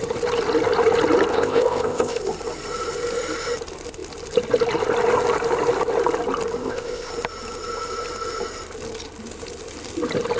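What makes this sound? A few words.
scuba bubbles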